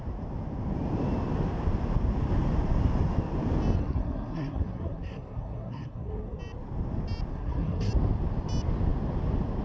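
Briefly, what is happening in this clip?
Wind rushing over the microphone of a paraglider pilot's action camera in flight.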